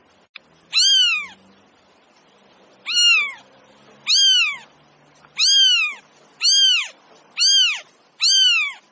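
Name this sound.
cat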